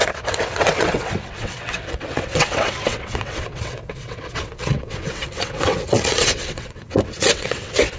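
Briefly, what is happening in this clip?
Cardboard cereal box being handled and torn apart: scattered taps, knocks and crinkling.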